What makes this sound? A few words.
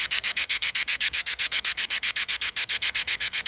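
static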